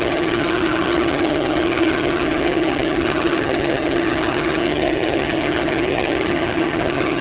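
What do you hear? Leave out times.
Oat seed pouring from an overhead spout into a spreader hopper, over machinery running steadily.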